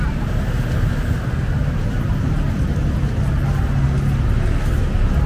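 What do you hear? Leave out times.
Street traffic on a seafront road: a steady low rumble of cars and motorbikes passing.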